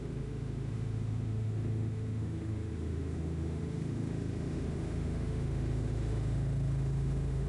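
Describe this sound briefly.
Toro SnowMaster 824 QXE snowblower's single-cylinder gas engine running steadily while it clears snow. It grows fainter as the machine moves off.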